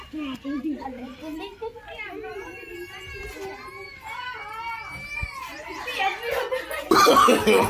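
Children's voices at play: chatter and calls at a moderate level, then a much louder voice close by starting near the end.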